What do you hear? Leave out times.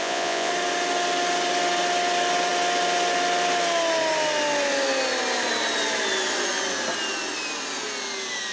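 Portable thickness planer's brushed motor whining under load as it cuts a board, its pitch wavering.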